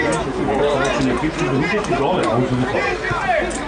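Spectators' voices: several people talking at once in overlapping chatter.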